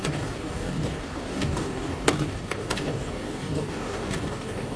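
Rain and road noise inside a moving car: a steady low rumble and hiss, with scattered sharp ticks from drops and the windshield wipers.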